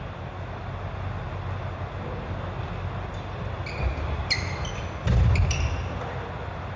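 Court shoes squeaking on a wooden sports-hall floor during a badminton rally, in short chirps several times, with a loud thump just before five and a half seconds in, over a steady low hum of the hall.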